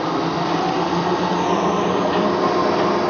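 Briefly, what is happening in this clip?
Diesel engine of a logging cable yarder working under load, its revs rising and falling several times, with a few sharp knocks.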